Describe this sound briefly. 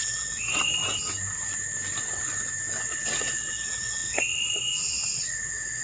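Forest insects calling continuously.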